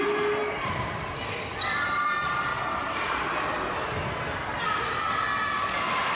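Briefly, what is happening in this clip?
Gym sounds of a basketball game: the ball bouncing on a hardwood court, sneakers squeaking and players and spectators calling out.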